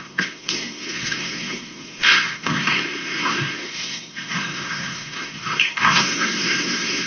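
Rotary pipe cutter turning around a trolling motor's shaft tube, its cutting wheel faintly scraping as it scores the tube, with a few sharp clicks of the tool, the loudest about two seconds in.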